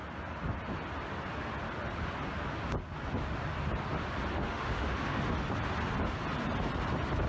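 Hurricane-force wind and driving rain, gusting, with the wind buffeting the microphone; a single sharp click about three seconds in.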